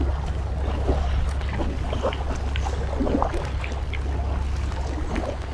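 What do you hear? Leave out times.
Kayak paddling on a river: water dripping and splashing off the paddle blades in irregular small splashes, over a steady low rumble.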